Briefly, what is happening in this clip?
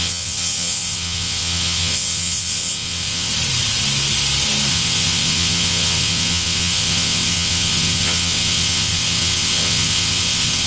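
Bench grinder running with a metal part held against the wheel: a steady grinding hiss over the motor's hum.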